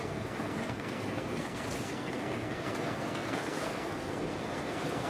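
Escalator running: a steady rumble with a continuous rattle of its moving steps and step chain.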